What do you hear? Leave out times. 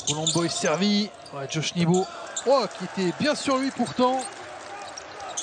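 Basketball dribbled on a hardwood court during live play, its bounces heard as repeated sharp knocks, with the broadcast commentator talking over the game sound.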